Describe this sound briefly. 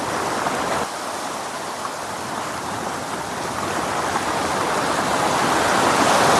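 Ocean surf washing in.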